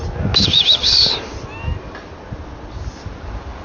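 A bird's loud, harsh chattering call, under a second long, about half a second in, followed by a faint short whistled note.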